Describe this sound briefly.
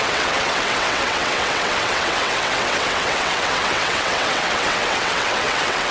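Loud, steady rushing noise recorded from a camera mounted on a radio-controlled model jet in flight: air rushing past the airframe mixed with the jet's power unit, with no distinct pitch and no breaks.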